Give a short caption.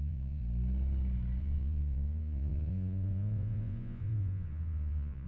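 Exhaust note of a Peugeot 207 RC's turbocharged 1.6-litre four-cylinder through a Milltek turbo-back exhaust with no resonator.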